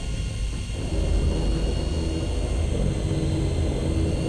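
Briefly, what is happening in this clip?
Electric fishing reel's motor whining steadily as it winds in line, several high steady tones over a low rumble.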